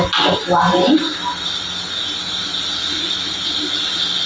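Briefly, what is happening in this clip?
A metal ladle stirs and scrapes a tomato chilli sauce in a metal wok.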